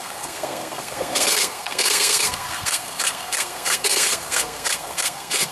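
Dry grass swishing in short, quick bursts as a lion pushes through it on foot, starting about one and a half seconds in and coming about three times a second toward the end.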